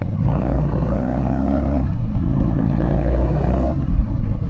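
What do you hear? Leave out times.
Motorcycle engine accelerating up through the gears.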